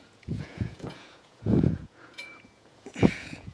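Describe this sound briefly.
A man's strained grunts and heavy breaths, in about six short bursts, as he exerts himself lifting heavy matting.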